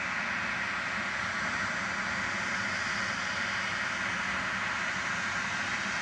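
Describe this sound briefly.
A Boeing 737-800's twin CFM56 turbofan engines running steadily at low power as the jet taxis close by: a loud, constant rush of engine noise with no spool-up.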